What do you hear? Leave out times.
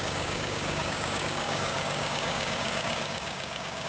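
3.6L Pentastar V6 idling with a tick from the rear bank's valvetrain. The cause is a broken rocker arm: its roller bearing has come apart and the camshaft lobe is chewing into it.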